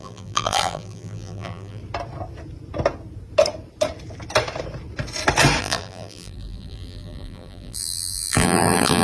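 Irregular clicks and taps of hard plastic parts being handled and pressed onto a painted pressed-steel Tonka toy truck cab, the loudest about half a second in and about five seconds in. About eight seconds in, a brass gas torch lights and burns with a steady hiss.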